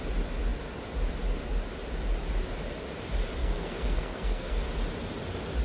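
Ocean surf breaking and washing up a sandy beach in a steady wash of noise, with wind gusting on the microphone in uneven low rumbles.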